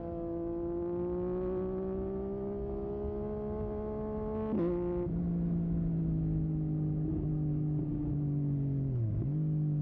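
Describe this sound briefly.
Yamaha MT-09 SP's inline-three engine through an Akrapovic carbon racing exhaust, under way.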